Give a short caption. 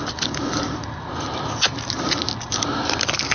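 Paper being peeled and torn off by hand, crinkling and crackling.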